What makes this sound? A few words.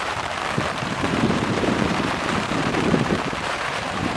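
rain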